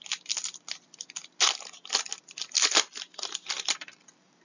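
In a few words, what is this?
card pack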